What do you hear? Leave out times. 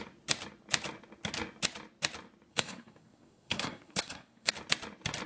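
Old manual typewriter typing.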